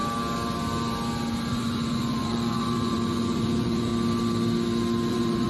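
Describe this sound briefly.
Electric motor and hydraulic pump of a scrap-metal baler press running with a steady hum.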